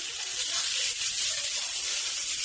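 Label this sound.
frying pan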